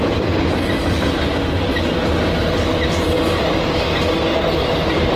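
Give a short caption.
Norfolk Southern intermodal freight train rolling past in a steady rumble, with scattered clicks of wheels over the rail.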